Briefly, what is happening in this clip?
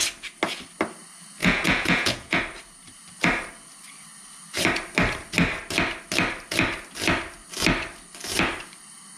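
Chef's knife slicing an onion on a plastic cutting board.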